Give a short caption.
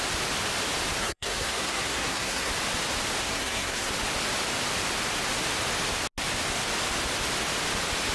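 Steady hiss of static from an Airspy HF+ receiver demodulating wideband FM on empty channels between about 67 and 74 MHz, with no station present.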